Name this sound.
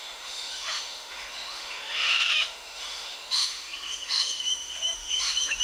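cockatoo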